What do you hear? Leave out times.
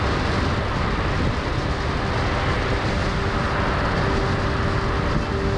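A car driving at steady speed, heard from inside the cabin: an even engine and road noise, mostly a low rumble, with no changes or bumps.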